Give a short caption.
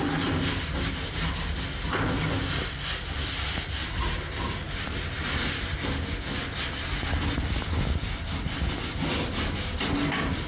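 A cloth wiping and scrubbing the enamel hob of a gas cooker, a continuous rubbing with a few knocks from things on the stovetop being moved.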